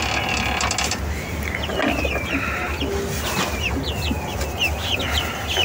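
Young Brahma chickens peeping faintly in a run of short, falling peeps. There is a brief rustle near the start and a single sharp click a little after one and a half seconds in.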